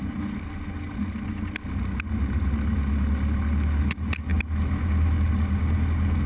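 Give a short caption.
Cessna 172 piston engine and propeller droning steadily, heard inside the cabin.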